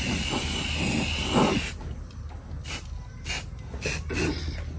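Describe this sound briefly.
Aerosol spray-paint can spraying red paint onto a steel wheel rim in bursts.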